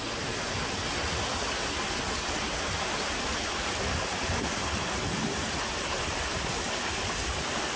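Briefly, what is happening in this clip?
Mountain stream running over rocks: a steady rush of water.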